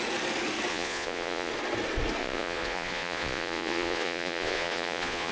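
HO-scale Thomas and Percy model locomotives running on track: a steady, fairly quiet whir and rattle of small motors and wheels, with an occasional faint click.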